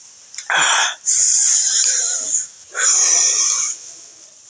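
Several loud, hissing breaths through the nose, each about a second long, from a person chewing a mouthful of beans with her mouth closed.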